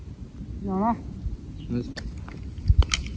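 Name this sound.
golf putt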